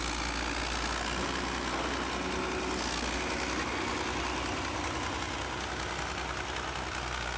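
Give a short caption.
Crawler bulldozer's diesel engine running steadily as the machine works, pushing soil with its blade.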